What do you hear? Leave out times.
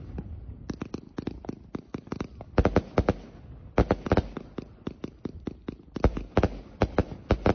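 A 180-shot consumer firework cake firing shot after shot: rapid volleys of sharp pops and bangs from launching and bursting shells, with crackling between them.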